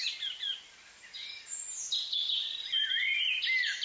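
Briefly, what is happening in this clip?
Several wild birds chirping and singing over one another in a continuous chorus of short, high chirps and whistles.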